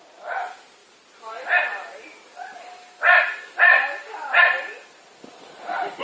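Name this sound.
dog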